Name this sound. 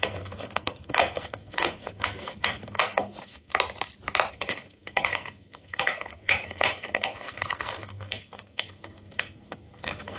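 pop-it fidget toy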